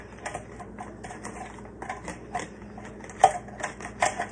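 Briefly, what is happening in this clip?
Sliced vegetables being shaken and tapped out of a mandoline's clear plastic catch tray into a zip-top bag: light, irregular clicks and taps of plastic.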